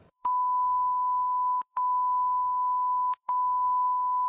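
TV color-bars test tone: a steady, pure, high beep. It plays as three long beeps of about a second and a half each, with a click and a short gap between them.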